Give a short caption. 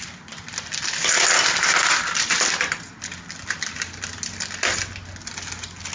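Plastic Lego parts bags crinkling and small plastic Lego bricks clattering as they are handled, in irregular bursts with quiet gaps.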